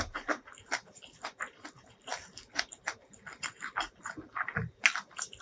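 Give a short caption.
Close-miked ASMR eating sounds: a mouthful of curry-soaked rice, eaten by hand, being chewed wetly, with lip smacks and many sharp, irregular mouth clicks.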